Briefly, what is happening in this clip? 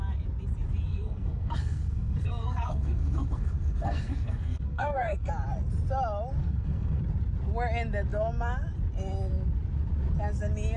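Steady low rumble of a car driving on a dirt road, heard from inside the cabin.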